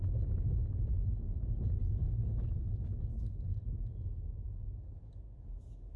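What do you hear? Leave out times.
Low rumble of a car's engine and tyres heard from inside the cabin while driving.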